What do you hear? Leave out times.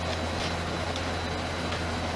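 Steady low hum of a rolled ice cream machine's refrigerated cold plate running, with a few light clicks of metal tongs and spatula against the plate and cup.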